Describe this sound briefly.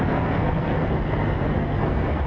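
Ducati Panigale Tricolore's V-twin engine at racing speed, revs climbing through the gears and dropping back several times as it accelerates out of corners and brakes into them.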